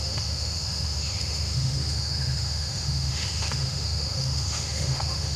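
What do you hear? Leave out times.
Steady high-pitched drone of insects, over a constant low rumble, with a few faint scattered clicks.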